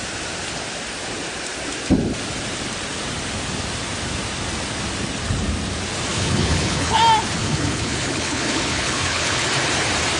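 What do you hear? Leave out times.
Heavy downpour of rain hissing steadily, broken by thunder. Several rumbles and sharp claps come through it.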